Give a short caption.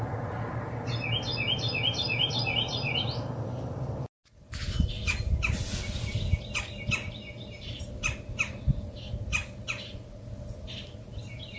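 Red-bellied woodpecker calling.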